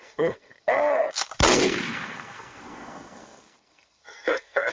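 A single loud gunshot about one and a half seconds in, ringing on and fading over about two seconds. Short rising-and-falling vocal calls come before and after it.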